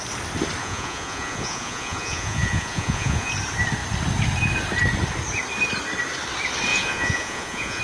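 Sharp clicks and taps of dogs' claws and footsteps on a metal-mesh suspension bridge walkway, over a low rumble. From about two and a half seconds in, short high bird chirps repeat.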